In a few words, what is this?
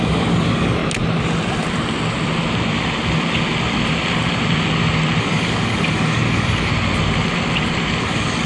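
ambience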